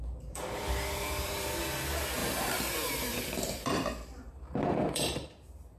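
Electric hand mixer with twin wire beaters running, creaming softened butter in a ceramic bowl. It starts about half a second in, runs steadily for about three seconds and stops, followed by two loud knocks.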